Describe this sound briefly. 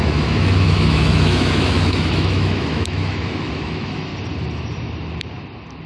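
Siemens Desiro Classic (class 642) diesel multiple unit pulling out.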